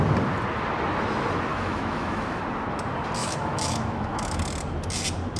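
Ratchet wrench clicking in several short runs from about halfway through, as a bolt on a Chevrolet Lanos cylinder head is turned.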